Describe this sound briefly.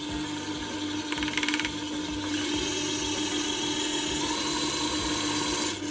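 Electric stand mixer running steadily, its motor humming as the flat beater churns flour into a soft mashed-potato dough in a steel bowl.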